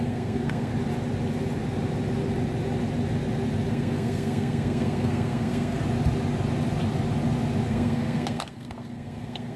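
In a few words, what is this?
machine hum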